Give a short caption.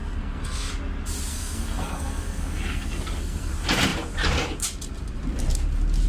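A LiAZ 5292.67 city bus, with a YaMZ-53624 engine and ZF automatic gearbox, pulls in to a stop.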